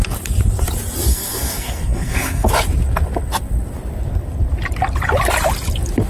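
Water sloshing and dripping around an electric RC catamaran's hull as it is pulled from the water at a dock, with a low rumble and two light knocks, about two and a half seconds in and near the end.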